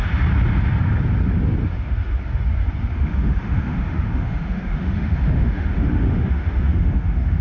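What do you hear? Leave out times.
Boeing C-17 Globemaster III's four Pratt & Whitney F117 turbofan engines at takeoff power as the jet climbs away just after liftoff: a loud, steady jet roar with a heavy deep rumble.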